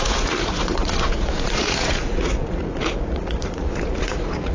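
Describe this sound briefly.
Close-miked chewing and eating mouth sounds.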